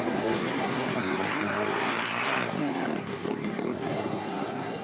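Motocross dirt bike engines running, with one revving up in a rising pitch about two seconds in.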